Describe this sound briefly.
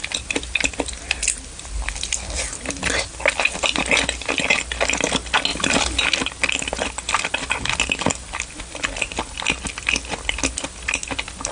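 Close-miked chewing and biting of salmon in onion cream sauce: a steady stream of soft, wet mouth clicks and smacks.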